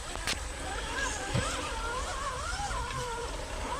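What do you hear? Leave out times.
Electric motor of a radio-controlled crawler truck whining, the pitch rising and falling with the throttle as it crawls over rough ground.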